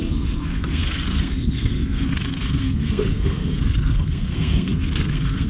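Grey-and-white bicolour cat purring close up, a steady low rumble, while it is scratched under the chin: a content cat.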